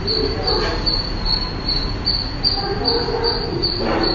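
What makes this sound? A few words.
cricket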